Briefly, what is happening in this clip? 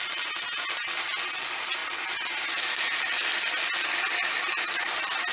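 Slices of turkey bacon frying in oil in a cast-iron skillet.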